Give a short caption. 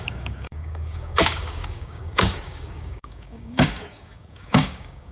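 A blade chopping into tree branches.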